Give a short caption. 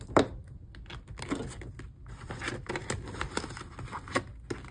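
Clear plastic envelope in an A6 budget binder rustling and crinkling as it is opened and a card is handled over it, with scattered light clicks and taps.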